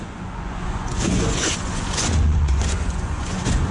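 Flat cardboard mailing boxes rustling and knocking as they are handled, with a sharp knock near the end. A low rumble is heard about two seconds in.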